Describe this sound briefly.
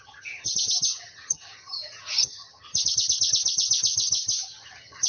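Kolibri ninja sunbird singing hard.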